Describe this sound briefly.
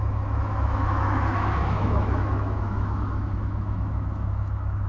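Road traffic: a vehicle passes.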